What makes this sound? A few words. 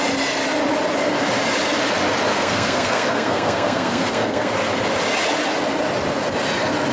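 freight train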